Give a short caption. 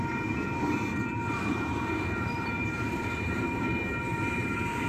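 Double-stack intermodal container train rolling steadily past: a continuous rumble of well cars on the rails, with a steady high ringing tone held over it.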